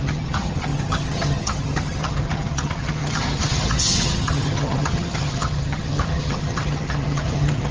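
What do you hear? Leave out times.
Calesa horse's hooves clip-clopping on an asphalt street as it pulls the carriage, a quick, even rhythm of hoofbeats over a steady low rumble.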